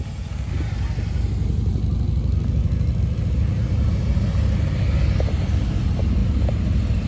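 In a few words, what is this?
motorcycles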